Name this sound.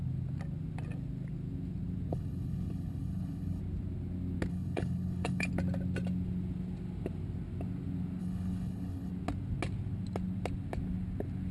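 knife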